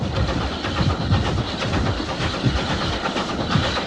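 Steam locomotive running, heard from the cab: a steady low beat about three times a second over a continuous rattle and clatter.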